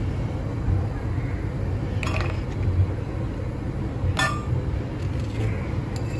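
Three light clinks and taps as Oreo biscuits are split and their cream scraped off with a knife, tapping against a steel mixer jar and glass bowls. The sharpest clink comes about four seconds in.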